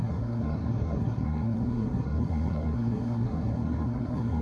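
Steady low rumble with a constant hum heard inside an ICE high-speed train carriage standing or creeping at a platform.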